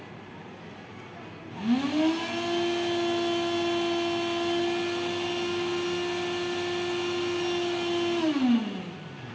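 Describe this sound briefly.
Automatic cotton candy vending machine spinning its floss head.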